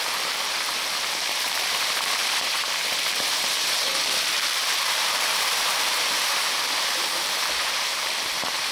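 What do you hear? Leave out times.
Small seluang fish hitting hot oil in a wok and deep-frying.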